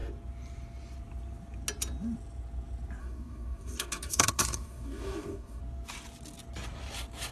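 Small handling sounds as a card is slid under a 3D printer's nozzle and the bed-levelling screw is turned by hand: scattered light clicks and scrapes, with a sharper click about four seconds in, over a steady hum.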